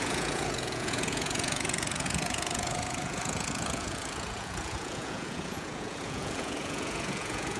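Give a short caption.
Small petrol engines of several go-karts running on a track, their pitch rising and falling as the karts speed up and slow down through the turns.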